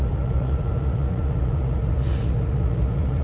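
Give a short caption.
Diesel locomotive engine running close by, a steady low throb.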